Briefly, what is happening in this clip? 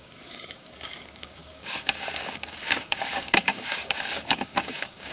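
Sewer inspection camera being pushed along a drain pipe on its push cable.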